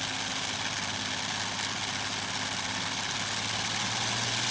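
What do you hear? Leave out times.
Continental IV-1430 inverted V-12 aircraft engine running on its test stand.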